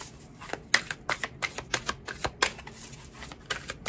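A tarot deck being shuffled by hand: an uneven run of quick card clicks, a few each second, as the cards slip and drop between the hands.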